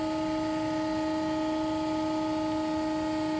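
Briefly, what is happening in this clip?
Forklift hydraulic pump whining steadily while the Cascade paper roll clamp rotates.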